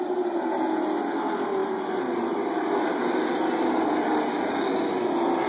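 A pack of stock cars racing on a short oval track, with several engines running together at once. Their overlapping pitches slowly rise and fall as the cars come around the turn.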